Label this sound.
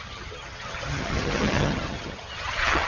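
waves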